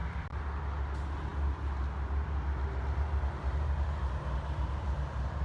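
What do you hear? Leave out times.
Highway traffic with heavy diesel trucks and cars passing.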